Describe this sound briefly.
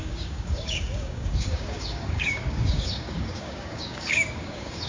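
Small birds chirping, short calls scattered throughout, over a steady low rumble.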